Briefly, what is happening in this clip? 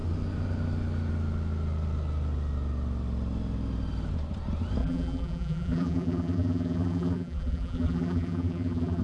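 Royal Enfield Interceptor 650's parallel-twin engine through an Atom full-system exhaust, heard from the rider's seat while riding in traffic.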